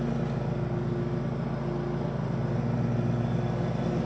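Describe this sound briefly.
John Deere S240 riding mower's engine running steadily at a constant speed, with no revving.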